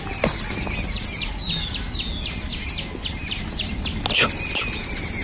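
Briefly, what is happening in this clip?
Birds chirping in quick, evenly repeated trills, with a few sharp clicks.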